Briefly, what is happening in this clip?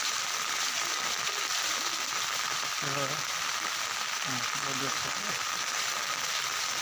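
Heavy rain beating steadily on an umbrella overhead, an even, unbroken hiss of drops.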